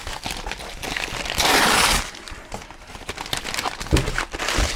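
Paper and cardboard packaging rustling and crinkling as things are pulled out of a box, with a louder burst of crinkling about two seconds in and a couple of dull knocks near the end.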